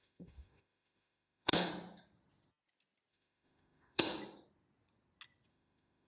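Darts thudding into a bristle dartboard: two loud hits about two and a half seconds apart, each ringing away briefly, after a fainter knock.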